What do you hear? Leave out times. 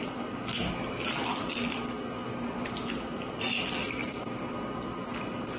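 Fork working through pasta in a creamy Alfredo sauce on a ceramic plate: a few soft wet, sticky squelches and light clicks.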